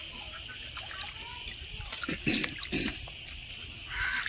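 Water splashing and sloshing in a basin as pearl spot fish are dipped by hand into warm salted tamarind water to soak before cleaning. There are a few short splashes about two to three seconds in, over steady high insect chirring.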